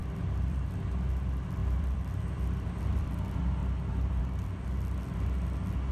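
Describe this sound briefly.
High-speed passenger boat's engines running at cruising speed, heard inside the cabin: a loud, steady low drone that pulses slightly, with a faint steady hum above it.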